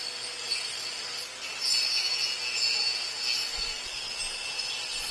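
Angle grinder with a Rockmount hard wheel made for aluminum grinding down weld buildup on a cast aluminum cylinder head: a steady, high-pitched grinding with a short dip about a second in.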